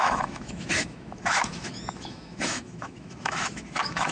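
Dog sniffing at a plastic treat puzzle while searching for hidden treats: about six short, noisy sniffs, irregularly spaced.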